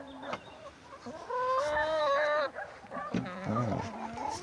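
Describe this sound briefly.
Domestic hens clucking.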